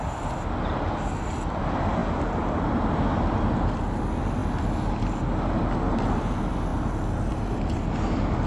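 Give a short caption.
Low steady rumble of the passing cargo ship Moezelborg, with wind noise.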